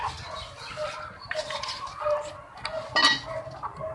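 Chickens clucking in the background, with one sharp, loud sound about three seconds in.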